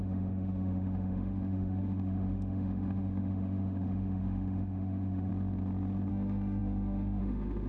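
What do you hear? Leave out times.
Side-by-side off-road vehicle's engine running as it is driven along the trail.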